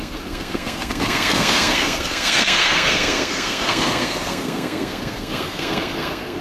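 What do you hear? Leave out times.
Wind buffeting the camera's microphone while snowboarding downhill, mixed with the board's edge scraping over snow, swelling louder in several surges through the turns.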